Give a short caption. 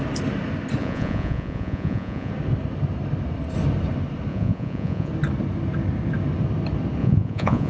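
Steady low engine and tyre rumble heard inside a moving car's cabin, broken by a few brief sharp clicks or knocks.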